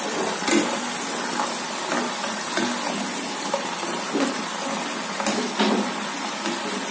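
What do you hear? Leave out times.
Papdi (small discs of dough) deep-frying in hot oil: a steady sizzle, with a few sharp clicks as the wire skimmer knocks against the pan.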